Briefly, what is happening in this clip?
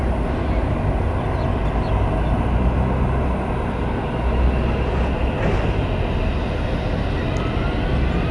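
Jet engines of an Airbus A320-216, CFM56 turbofans, heard as a steady rumble.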